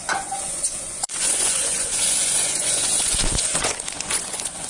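Ground beef and potatoes sizzling in a pot as a wooden spatula stirs them, scraping and knocking against the pot, with a cluster of louder knocks about three and a half seconds in.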